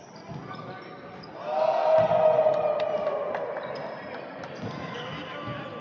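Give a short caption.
Basketball game play on a wooden court.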